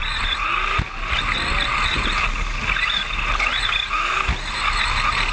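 Team Associated SC10-RS electric short course truck racing on dirt: its motor and drivetrain whine, the pitch wavering up and down with the throttle, with frequent short knocks from the chassis over bumps.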